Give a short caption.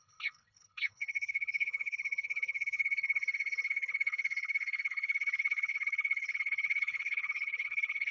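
A recorded bush quail call played as a hunting lure: about eight short sharp notes.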